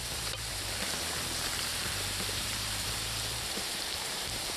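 Diced potatoes and carrots sizzling steadily as they fry in oil in a wok. A single sharp click about half a second in.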